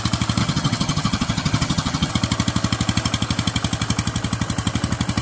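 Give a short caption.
Single-cylinder diesel engine of a two-wheel power tiller chugging steadily in a fast, even beat while its rotary tiller churns wet paddy-field mud.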